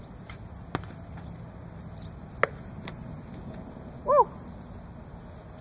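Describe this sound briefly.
Atlatl dart duel: a few sharp knocks of darts striking.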